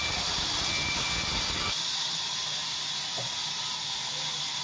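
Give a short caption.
Sawmill band saw running with a loud steady hiss as a log is fed through the blade.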